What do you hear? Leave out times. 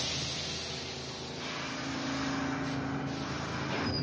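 Subway train standing with a steady electrical hum.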